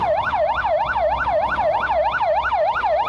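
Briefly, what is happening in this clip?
Emergency vehicle siren sounding a fast, steady yelp.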